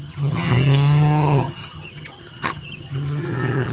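Young Limousin-type cattle mooing twice: a loud call of about a second and a half, then a quieter, longer call starting near the three-second mark.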